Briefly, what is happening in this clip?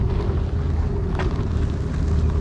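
Fungineers SuperFlux hub motor of a VESC-controlled one-wheeled board whining steadily under heavy load on an uphill climb, its pitch wavering slightly. Beneath it is a low rumble, with scattered ticks of grit under the knobby tyre on the dirt track.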